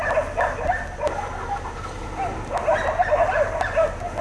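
Animal calls: quick runs of short yelps, one in the first second and another from about the middle to near the end, over a low steady rumble.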